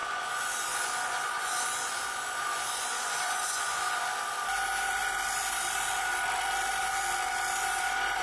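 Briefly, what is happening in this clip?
Electric bench grinder running with a steady whine while a steel knife blade is ground and polished against its abrasive wheel; a hissing grinding sound comes and goes as the steel is pressed to the wheel and lifted off.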